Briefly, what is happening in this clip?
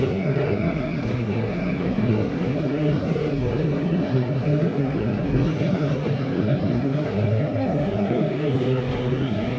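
Interior noise of a Bangkok MRT Blue Line metro train running on elevated track: a steady rumble with faint whining tones from the running gear.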